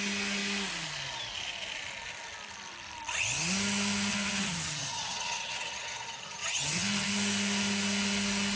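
DeWalt 20V MAX DCST922 brushless cordless string trimmer on high speed, triggered in three short runs: each time the motor and spinning line wind up to a steady whine with a whooshing hiss, hold, then fall away as the trigger is let go and the head coasts down. The first run is let go about a second in, the second comes about three seconds in, and the third starts about seven seconds in and is released near the end.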